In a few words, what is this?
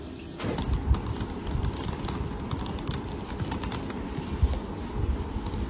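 washing machine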